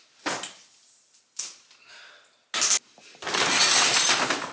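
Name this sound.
running water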